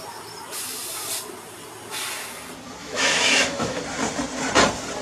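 Air hissing out of a deflating balloon in short spurts, then a louder rush of air about two and a half seconds in, with a sharp knock near the end.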